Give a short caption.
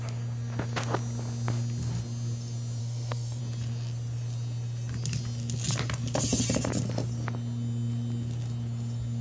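A steady low electric hum or buzz, like a small motor or a fan.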